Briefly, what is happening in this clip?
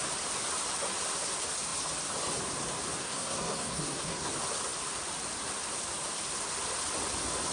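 Steady rain falling in a thunderstorm, an even hiss.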